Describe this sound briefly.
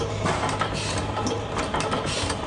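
Antique stationary gas engines running together, a steady drone under an irregular stream of clicks and thumps.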